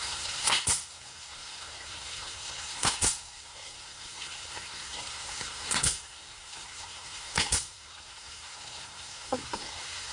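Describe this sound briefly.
Pneumatic nail gun firing nails into a wooden frame.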